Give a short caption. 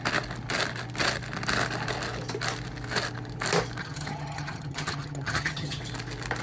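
Packaging crinkling and rustling as it is handled, with scattered clicks.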